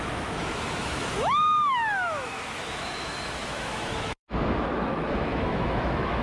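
Steady roar of an indoor waterpark: rushing water with a crowd mixed in. About one and a half seconds in, one high call rises, holds and slides down, likely a shout. Near the middle the sound cuts out for a moment, then comes back steadier, with a deeper rumble.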